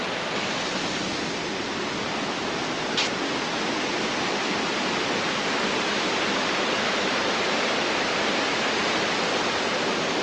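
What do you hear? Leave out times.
Turner Falls waterfall: a steady, even rush of falling water.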